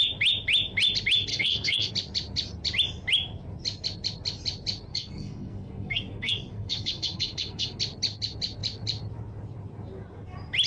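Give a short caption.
Prenjak lumut singing.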